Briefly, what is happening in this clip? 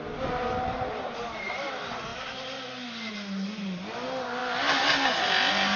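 Rally cars at full speed on a tarmac special stage, engines revving high and dropping in steps at each gear change.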